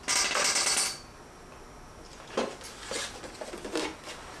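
Handling noise of a 3D-printed plastic glider being turned over in the hands: a quick rattle of small clicks and creaks lasting under a second near the start, then a few faint knocks.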